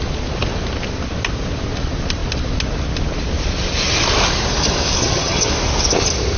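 A few sharp clicks, then from about four seconds in a scratchy rustle, as gloved hands work a small fire starter into a wet twig tinder bundle to try to light it. A steady low hiss underneath.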